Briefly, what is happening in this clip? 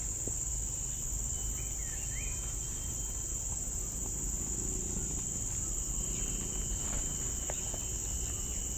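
Insects droning in one steady high-pitched note, with scattered rustles and light crunches of footsteps moving through dry undergrowth.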